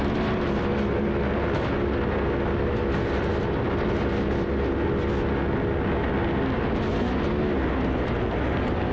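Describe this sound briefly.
Engine of an off-road race vehicle running hard over sand dunes, heard from on board, its revs climbing and dropping several times over a steady rushing noise.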